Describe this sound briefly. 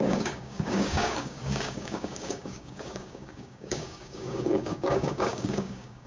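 Cardboard laptop box and its paper insert being handled.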